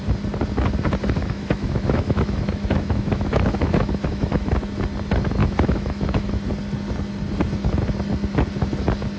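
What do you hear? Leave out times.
Small motorboat under way: the outboard motor's steady drone, with wind buffeting the microphone and uneven thumps as the hull runs through the chop.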